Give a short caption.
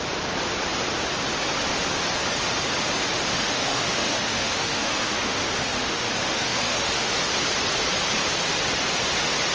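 Mountain stream rushing over rapids and small cascades between boulders: a loud, steady rush of whitewater.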